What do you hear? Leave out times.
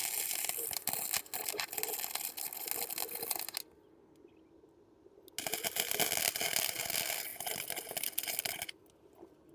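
Wire-feed welder arc crackling and sizzling in two runs.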